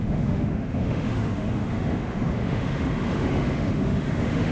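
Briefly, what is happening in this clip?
Wind buffeting the microphone on a moving motorcycle.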